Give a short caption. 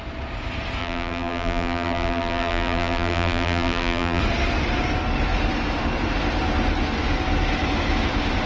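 Southern Railway six-axle diesel-electric locomotives passing close by with their engines working.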